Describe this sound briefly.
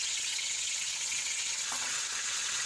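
Marinated chicken pieces sizzling as they are placed one by one into hot oil in a kadhai.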